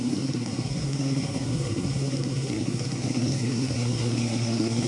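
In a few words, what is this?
motorcycle engine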